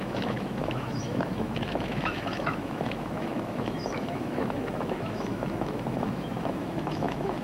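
Busy pavement crowd: many irregular footsteps and heel clicks on paving stones, with the indistinct voices of passers-by.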